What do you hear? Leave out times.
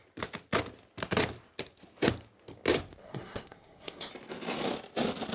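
Old carpet being cut with a knife and pulled up off the floor: scattered sharp knocks and scrapes.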